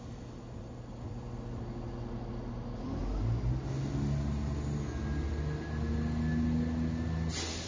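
Class 171/7 diesel multiple unit's engine idling close by, then its note steps up about two and a half seconds in as the power comes on and the train pulls away, holding a steady, higher drone. A loud hiss starts near the end.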